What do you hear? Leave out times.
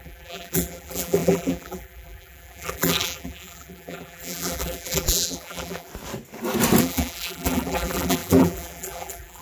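Heavy-duty side cutters snipping through the metal hog rings that hold a seat cover to its foam cushion.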